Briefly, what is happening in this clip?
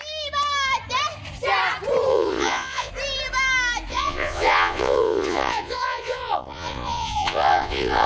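A crowd of children and adults shouting and cheering, with shrill, trilling cries.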